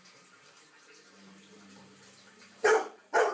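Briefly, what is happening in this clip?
Young Labrador retriever barking at a running washing machine.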